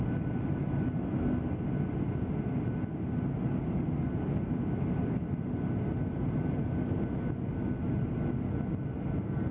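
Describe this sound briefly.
Steady drone of an airliner's engines and rushing air heard inside the cabin in cruising flight, with a few faint steady tones on top.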